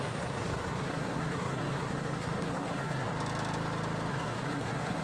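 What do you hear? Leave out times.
MTD riding lawn mower's engine running at a steady speed on fresh fuel.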